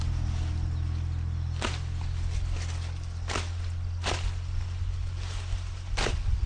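Four sharp strikes, irregularly spaced one to two seconds apart, over a steady low hum.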